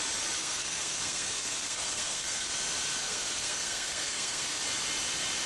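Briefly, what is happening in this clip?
Small CNC router milling a pocket into a softwood board with an end mill. The spindle motor gives a steady high whine under a loud, even rushing noise from the vacuum nozzle pulling away the chips.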